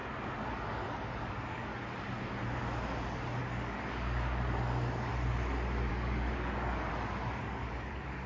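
London double-decker bus pulling away and driving past: a low, steady engine hum with road noise, building to its loudest about halfway through and easing off near the end.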